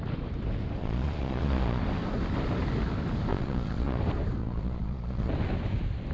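Wind rushing over a GoPro's microphone on a downhill mountain bike at speed, mixed with tyre noise on loose dry gravel. A few knocks from the bike rattling over bumps come in the last few seconds.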